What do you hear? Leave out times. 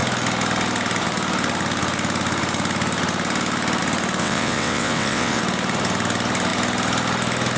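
Freshly rebuilt Briggs & Stratton 17.5 HP air-cooled engine running steadily on a riding mower after its first start, its speed shifting slightly now and then. The owner thinks the carburetor is not set properly.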